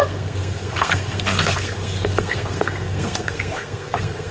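Light water sloshing and small scattered splashes of a Weimaraner puppy paddling in a swimming pool.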